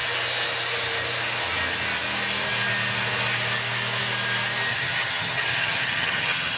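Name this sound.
circular saw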